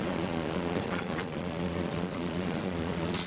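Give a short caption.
Kobelco SK200 excavator's diesel engine running steadily under load while its bucket digs asphalt out of a steel dump truck bed, with about four sharp knocks of the bucket against the bed.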